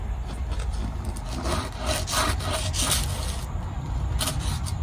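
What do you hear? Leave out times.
Table knife sawing through toast and fried egg and scraping on a paper plate: irregular short scratchy strokes over a steady low rumble.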